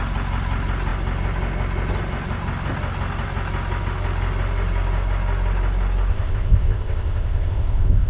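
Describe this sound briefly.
7.3 Powerstroke V8 turbo diesel with freshly replaced fuel injectors running, heard from inside the cab, slowly getting louder as the truck sets off; the driver says it already sounds better.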